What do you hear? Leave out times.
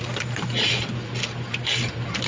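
Irregular small clicks and crinkles of fingers handling and working open a small plastic wrapper, over a steady low hum.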